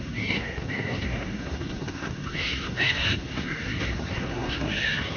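Wild waterbirds giving short calls again and again over a steady low rumble of wind on the microphone.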